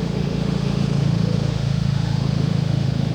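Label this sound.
engine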